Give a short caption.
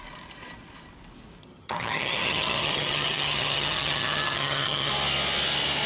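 Bosch circular saw cutting through asphalt shingles and wooden roof decking.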